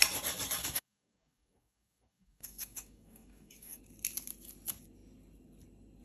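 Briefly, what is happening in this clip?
A run of short kitchen prep sounds in separate bursts.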